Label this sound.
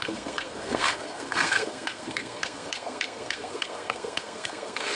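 stream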